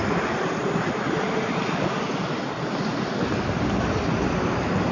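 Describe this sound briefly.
Steady city traffic noise: road traffic running by, heard as an even, unbroken hum.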